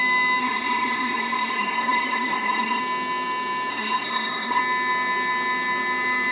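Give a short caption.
Stepcraft 840 CNC router's stepper motors driving an axis at a constant feed towards its maximum travel limit. The sound is a steady whine of several held tones.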